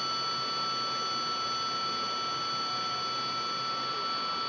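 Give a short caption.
Steady high-pitched turbine whine over a rumble of engine noise.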